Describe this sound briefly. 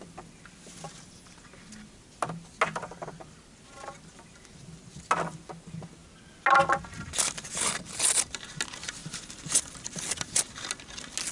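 Hand work on a frame of wooden poles: irregular knocks and clicks of poles being handled and rope being pulled tight around them as the joints are lashed.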